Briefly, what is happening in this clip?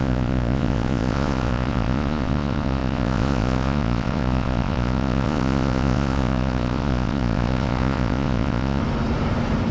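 Heavy truck's Cummins diesel engine running steadily under way, heard from inside the cab of a Kenworth K200 cabover.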